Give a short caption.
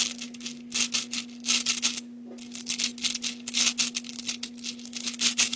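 Plastic balls of a Hungarian Rings puzzle clicking and rattling in their tracks as the rings are turned, in short runs of clicks with brief pauses between them.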